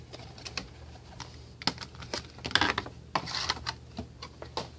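Scattered light clicks and short rustles of a cardboard box and its clear plastic insert being handled as a vinyl Funko Pop figure is taken out of its packaging.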